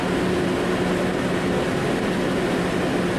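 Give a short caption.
KTM-31 (71-631) tram running along the track, heard from the cab: a steady rumble of wheels on rail with a steady low hum.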